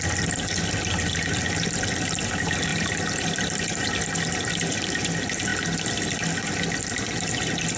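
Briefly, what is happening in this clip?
Aquarium water trickling and bubbling steadily, with fine crackling of bubbles and a faint low hum underneath.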